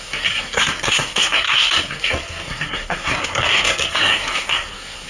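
Kittens playing and scrambling about, with a quick, irregular run of light scratching and tapping for about four seconds and one more tap near the end.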